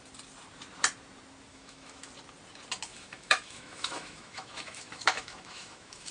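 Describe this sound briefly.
Irregular sharp clicks and crackles of a thin PEX build sheet being handled, its adhesive backing liner picked at and peeled back along the edge.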